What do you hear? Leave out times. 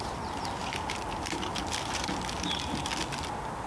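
Dry palm leaflets rustling and clicking as a woven palm-leaf shade is fitted over an outdoor string-light bulb.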